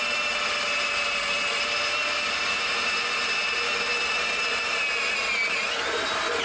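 Hitachi cordless drill with a 7 mm bit drilling into an aluminium extrusion, its motor running with a steady whine. The pitch dips twice near the end, then the drill stops suddenly.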